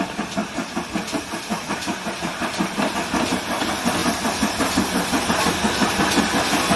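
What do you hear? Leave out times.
GWR 5600 class 0-6-2 tank locomotive No. 5643 working under steam: its exhaust chuffs in an even beat with steam hiss, the beat quickening and growing louder as the engine comes close and passes.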